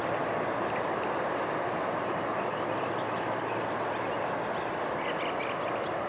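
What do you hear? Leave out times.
Outdoor ambience of insects and birds: a steady high insect drone with scattered bird chirps.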